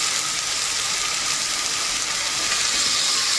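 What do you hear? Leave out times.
Sliced onions, green chillies and ginger-garlic paste sizzling in oil in a pressure cooker pot.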